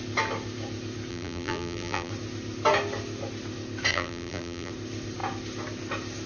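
Chopped onion frying in oil in a pan, a steady sizzle, with repeated sharp clinks of utensils and dishes scattered through it. The loudest clinks come about two and a half and four seconds in.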